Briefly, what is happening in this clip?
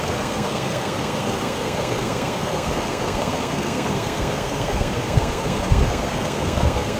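Shallow rocky stream rushing steadily over stones and a small cascade.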